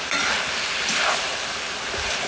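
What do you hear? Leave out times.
Carrots and meat sizzling in oil in a kazan, frying for plov. The steady hiss swells now and then, with sharp pops scattered throughout.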